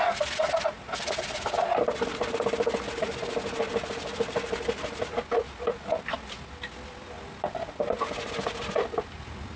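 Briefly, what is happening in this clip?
Wet hand-sanding with 220-grit sandpaper on a sanding block, scrubbed back and forth over a resin-coated carbon-fibre mirror cover in soapy water.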